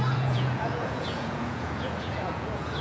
Ave, Ridgewood, NY, USA - 71st Avenue Plaza
Sunday afternoon at 71st Avenue Plaza, Ridgewood.